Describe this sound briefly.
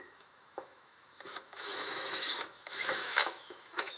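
Cordless drill backing small self-tapping screws out of a plastic trailer fender, in short runs.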